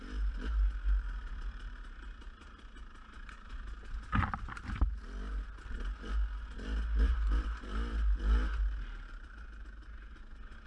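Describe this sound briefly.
Dirt bike engine running on a trail ride, its throttle opening and closing so the sound swells and falls, with heavy wind rumble on the microphone.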